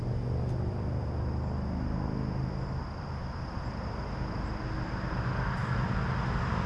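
A steady, low engine drone from a distant motor, with a thin steady high tone running through it.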